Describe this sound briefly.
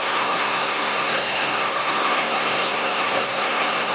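Turbocharger gas turbine running with a steady high whine over a loud rushing roar.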